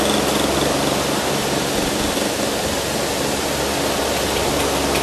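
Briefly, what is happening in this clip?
Steady hiss with a faint, low electrical hum underneath and an occasional tiny tick.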